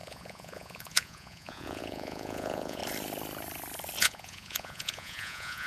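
Spinning reel being cranked: a fine, fast whirring for about two seconds, ending in a sharp click. There are a couple of lighter clicks around it.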